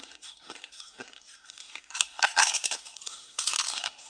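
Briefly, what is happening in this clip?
Hard ice being bitten and chewed close to the microphone.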